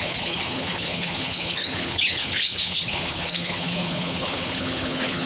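Caged birds chirping, a steady chatter with a cluster of sharper, louder chirps about halfway through, over a faint steady low hum.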